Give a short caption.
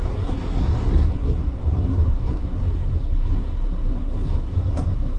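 Alstom LINT 54 diesel railcar heard from its cab, running gear and diesel engine rumbling as the train slows into a stop.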